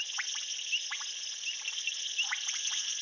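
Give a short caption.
Night chorus of insects and frogs: steady high-pitched insect trilling.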